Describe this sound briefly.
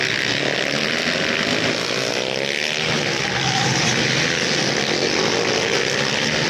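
A pack of supermoto racing motorcycles at full race pace, several engines revving up and falling away through gear changes and overlapping as they chase each other around the circuit.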